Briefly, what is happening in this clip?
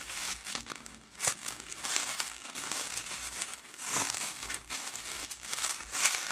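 Bubble wrap crinkling and rustling as it is handled and unwrapped, with sharp crackles throughout.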